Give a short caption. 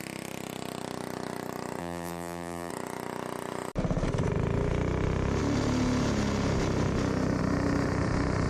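Go-kart's small single-cylinder four-stroke engine running under throttle as the kart drives.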